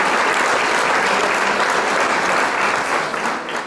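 Applause from a crowd: dense clapping that fades out near the end.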